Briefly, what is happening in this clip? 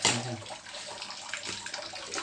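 Water poured from a plastic jug splashing over a wet cat and into a stainless steel sink during a rinse.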